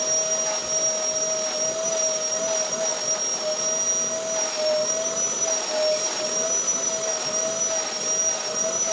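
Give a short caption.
A few clicks and knocks.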